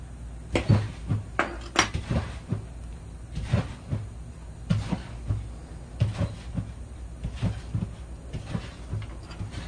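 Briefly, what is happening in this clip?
Metal clinks and knocks at irregular intervals, from adjustable wrenches and small steel die-grinder parts (collet, mandrel, nut) being handled and set down on a steel workbench.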